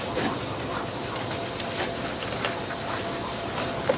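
Blackboard eraser rubbing back and forth across a chalkboard: a steady scrubbing hiss with faint scattered taps.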